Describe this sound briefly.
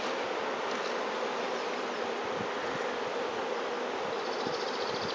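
Steady buzzing hum of a honeybee colony in an opened hive.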